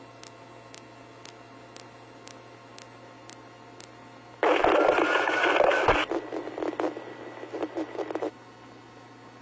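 Police radio transmission keying in about four and a half seconds in: a loud, harsh burst of garbled radio audio that lasts about four seconds, fades, and cuts off abruptly. Under it runs a steady low hum with faint ticks about twice a second.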